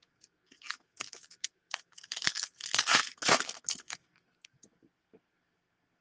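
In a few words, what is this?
card pack wrapper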